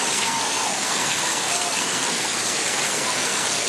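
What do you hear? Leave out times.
Heavy rain pouring down steadily, a dense, even hiss of rain on roofs, umbrellas and a flooded street, with no let-up.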